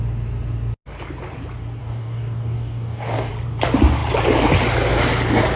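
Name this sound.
water splash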